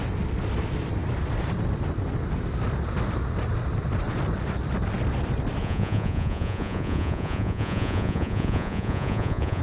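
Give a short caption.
Rental kart engine running at racing speed, with heavy wind buffeting on the microphone.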